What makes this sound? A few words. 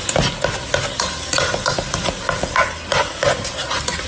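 stirring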